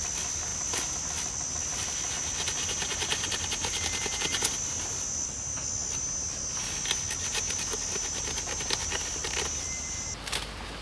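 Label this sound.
insect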